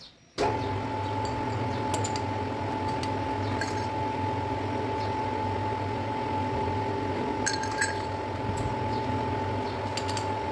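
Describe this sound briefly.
Steady machine hum with a constant high whine, broken by a few light metal clinks.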